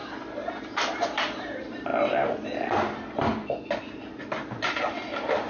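Handling noise from a black plastic storage organizer being moved and set down: a few sharp plastic knocks and clacks, with some rustling between them.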